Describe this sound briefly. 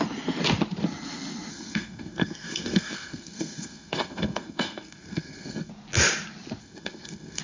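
Lineman's pliers snipping through the wires of an old light socket, with the small clicks and rustles of the wires being handled.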